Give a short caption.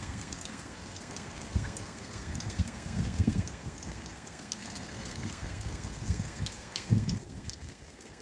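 Steady rain falling on a garden, with many small drops ticking close by and water trickling.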